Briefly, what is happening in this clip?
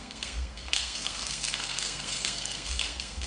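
Monkeys eating green peas from a ceramic plate: a run of small crunches and clicks as peas are chewed and picked off the plate, with occasional dull thuds.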